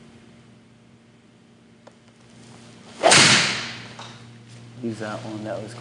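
Golf iron swung and striking a ball off a hitting mat: a short rising swish, then one sharp strike about three seconds in that rings out for about a second. A low steady hum runs underneath.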